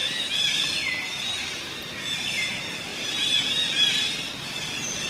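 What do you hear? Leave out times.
A chorus of high-pitched animal calls repeating in waves, with a few calls gliding down in pitch.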